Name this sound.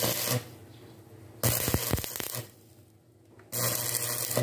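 welding arc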